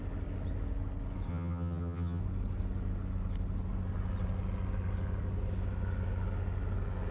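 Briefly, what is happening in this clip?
An aircraft passing overhead.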